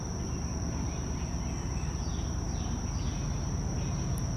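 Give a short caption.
Insects droning in the trackside foliage: a steady, unbroken high-pitched buzz, over a low rumble that grows slightly louder.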